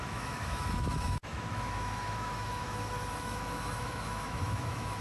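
Electric motor and gearbox of an RC Toyota Land Cruiser pickup whining steadily over a low rumble as the truck drives. The sound cuts out for an instant about a second in.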